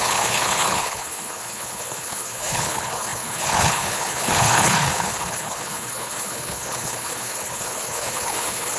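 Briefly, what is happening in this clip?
A four-cylinder LEGO vacuum engine with a narrow-angle VR piston layout running under suction, its plastic pistons and crank clattering steadily. Its sound swells louder several times.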